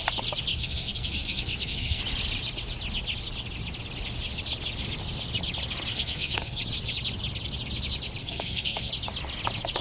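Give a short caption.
A large winter flock of Common and Hoary Redpolls calling together: a continuous, dense chatter of rapid high-pitched calls that swells and eases.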